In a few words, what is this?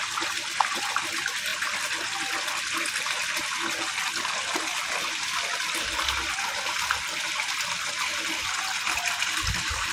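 running water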